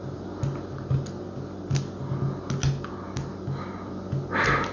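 Light, irregular clicks and taps of kitchen items being handled on a counter while an avocado is readied for cutting, over a steady low hum. Near the end comes a brief scraping rustle.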